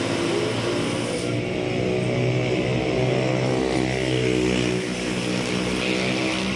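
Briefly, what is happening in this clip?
A steady engine hum.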